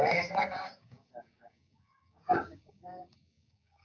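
Brief speech from a person's voice in the first second, then a short second utterance about two and a half seconds in, with quiet between.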